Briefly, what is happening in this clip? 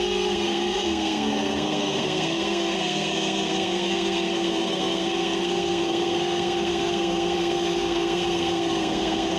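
Quadcopter's four SunnySky A2212 980KV brushless motors spinning 10-inch propellers, heard from on board: a steady motor hum that holds one pitch.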